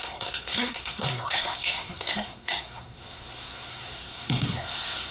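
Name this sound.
spoon and bowl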